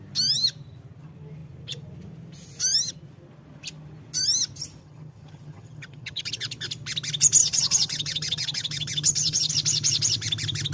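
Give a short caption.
Sunbird ('sogon') singing.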